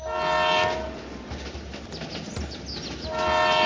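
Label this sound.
train horn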